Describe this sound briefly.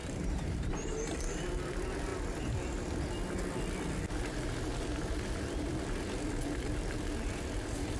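E-bike ride: steady tyre rumble and wind buffeting the microphone as the bike rolls along.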